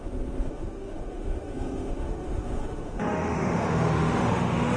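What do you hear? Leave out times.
Motorcycle engine running at a steady cruise under heavy wind noise on the bike-mounted camera's microphone.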